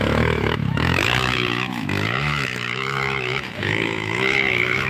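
Off-road motorcycle engines revving, their pitch rising and falling over and over.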